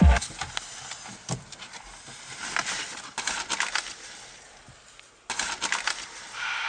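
Two heavy low thumps right at the start, then scattered rustling and crinkling as a paper comic magazine is handled.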